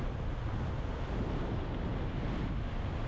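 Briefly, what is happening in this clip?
Wind buffeting a GoPro microphone on a moving bicycle: a loud, steady rushing noise, heaviest in the low end.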